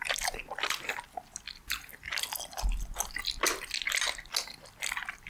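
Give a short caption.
Close-miked chewing of tteokbokki rice cakes in sauce: a dense, irregular run of wet mouth clicks and smacks.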